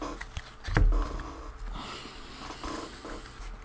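Baseball cards being handled and flipped through by hand: soft sliding and rustling with light clicks, and a dull thump about a second in.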